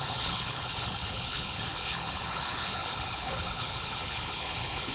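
BR Standard Class 4MT 2-6-4 tank steam locomotive approaching, a steady rumble with a hiss of steam over it and no distinct exhaust beats.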